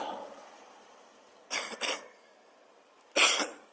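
A passing car's road noise fading away in the first second, then a person coughing close to the microphone: two quick coughs about two seconds in and a louder single cough near the end.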